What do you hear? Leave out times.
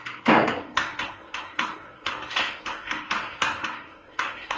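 Stylus tapping and scraping on a pen tablet during handwriting.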